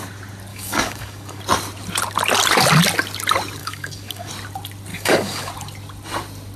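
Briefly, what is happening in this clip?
Pool water splashing and dripping as a cattle dog paddles along with a foam pool noodle in its mouth.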